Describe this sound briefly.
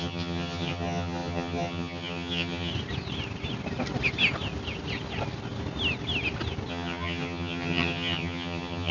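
Young backyard chickens and a turkey, about 14–15 weeks old, calling in their pen: many short, high, falling calls and clucks overlapping throughout.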